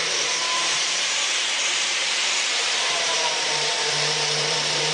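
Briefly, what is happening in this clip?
Angle grinder with a diamond tuck-pointing blade cutting slots into a brick.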